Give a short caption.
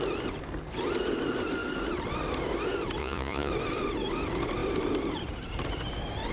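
Traxxas Slash 2WD radio-controlled truck driving over loose gravel, heard from a camera mounted on it. The electric motor and gears whine, rising and falling in pitch again and again with the throttle, over a constant crunch and rumble of the tyres on the gravel.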